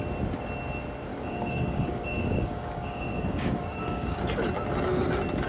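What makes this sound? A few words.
backup alarm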